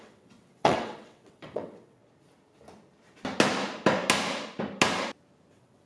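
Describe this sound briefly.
Irregular clusters of sharp knocks as a glued walnut end-table frame is assembled, its joints tapped home with a mallet.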